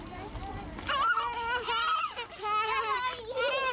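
A young child crying in high, wavering wails, starting about a second in, after hurting herself in a fall.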